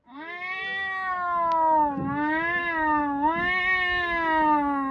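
A recorded cat's single long, drawn-out meow played through a Fire tablet's speaker. It starts just after the beginning and dips in pitch twice along the way.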